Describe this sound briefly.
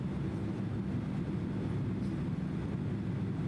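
Cabin noise inside a Boeing 767-300 airliner taxiing: a steady low rumble from its engines at taxi power.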